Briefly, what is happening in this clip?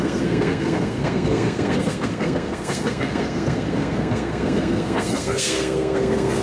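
New Jersey Transit passenger train approaching and passing close by.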